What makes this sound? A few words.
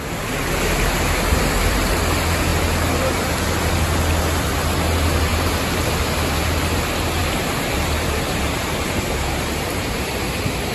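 flowing water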